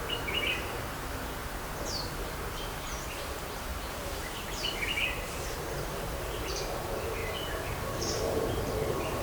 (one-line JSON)
{"title": "Hong Kong Trail Sec., Hong Kong - H017 Distance Post", "date": "2019-01-25 10:56:00", "description": "The seventeenth distance post in HK Trail, located at the east-west side of Pokfulam Village, with a pavilion nearby. You can listen to different kind of bird songs around.\n港島徑第十七個標距柱，位於薄扶林村東北面，附近有一涼亭。你可以聽到不同種類的鳥鳴。\n#Bird, #Cricket, #Bee, #Plane", "latitude": "22.26", "longitude": "114.14", "altitude": "230", "timezone": "Asia/Hong_Kong"}